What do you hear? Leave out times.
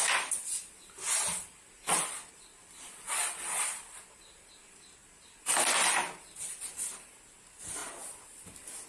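A carrom striker being flicked across the board and clacking into the carrom men: about a dozen sharp clacks at irregular intervals, some in quick pairs, each with a brief rattle or slide after it.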